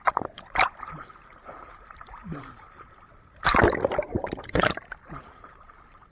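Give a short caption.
Water splashing and gurgling around a waterproof action camera as it dips in and out of the water, with about five sharp slaps of water against the camera and muffled bubbling between them.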